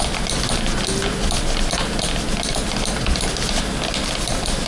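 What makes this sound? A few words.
computer keyboard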